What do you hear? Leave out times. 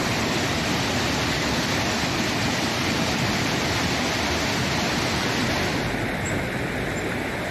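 River water rushing steadily over a rocky riffle below a dam.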